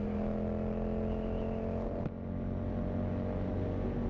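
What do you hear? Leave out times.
Yamaha MT-07's 689 cc parallel-twin engine running at a steady highway cruise, with wind rushing over the microphone.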